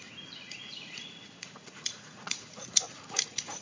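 A dog close to the microphone making a run of short sharp clicking sounds, loudest about three seconds in, with a bird chirping faintly in the first second.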